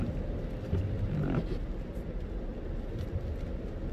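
Car driving on a wet road, heard from inside the cabin: a steady low rumble of tyres and engine, with a short rising sound about one and a half seconds in.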